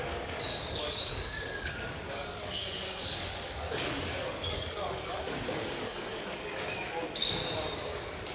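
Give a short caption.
Indoor futsal being played in an echoing sports hall: players shouting to each other, the ball being kicked and bouncing on the hard floor, and short high squeaks of shoes.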